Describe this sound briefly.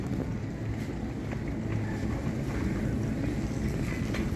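Wire shopping trolley rolling along a supermarket floor.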